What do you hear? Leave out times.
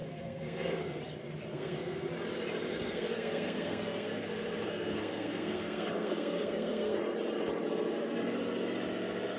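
Traxxas TRX-4 K5 Blazer RC crawler's electric motor and geartrain whining continuously as it drives, the pitch rising and falling with the throttle.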